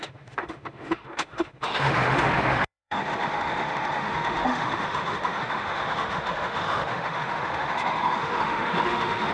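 JCB backhoe loader's diesel engine cranked on the key, starting and catching about one and a half seconds in. After a sudden break it runs steadily, with no pause, as the loader drives.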